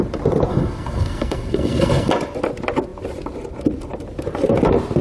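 Plastic taillight assembly of a 2020 Jeep Grand Cherokee being worked into its opening with the wiring and diodes packed behind it: irregular knocks and clicks of plastic against the body. There is one sharper click about two seconds in and a cluster of louder knocks about four and a half seconds in.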